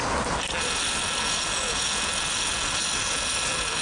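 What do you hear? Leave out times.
Whine of a camcorder's zoom motor that switches on and off sharply.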